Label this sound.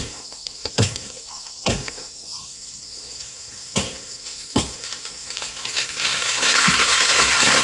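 tool strikes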